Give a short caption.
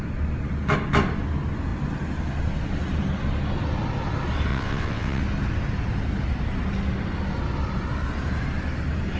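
Road traffic rumbling steadily.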